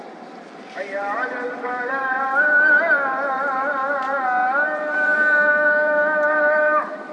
Marina Kalkan, Turkey - 915a Muezzin call to prayer (evening)
Recording of an evening call to prayer.
AB stereo recording (17cm) made with Sennheiser MKH 8020 on Sound Devices MixPre-6 II.
Akdeniz Bölgesi, Türkiye, 21 September 2022